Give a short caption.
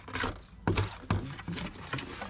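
Plastic side-mirror housing on a pickup truck door being wrenched back and forth by hand, giving an irregular series of sharp clacks, knocks and cracks as it breaks apart.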